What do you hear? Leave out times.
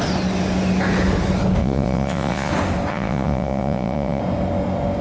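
Kawasaki C151 train car interior.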